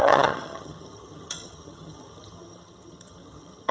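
Wooden spoon scraping meat sauce out of a frying pan, with one click in a lull, then a run of quick knocks of spoon on pan near the end.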